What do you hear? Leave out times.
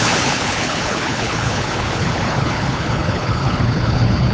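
Shinkansen bullet train passing through the station at high speed.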